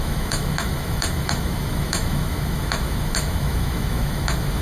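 A handheld Spyder 3 Arctic blue laser pointer's switch being clicked as it is powered on: about nine light, sharp clicks at uneven intervals, a little over a second apart at most.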